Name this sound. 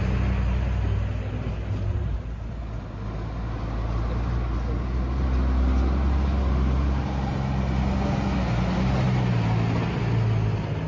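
tractor engine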